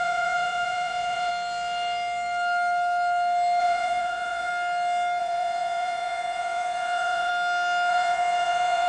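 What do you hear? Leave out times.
Rotating-horn outdoor warning siren sounding a steady alert tone for its monthly test. The pitch holds level, while the loudness swells and fades slowly as the horn turns.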